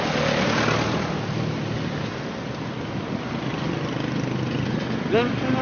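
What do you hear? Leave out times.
Street traffic noise, steady.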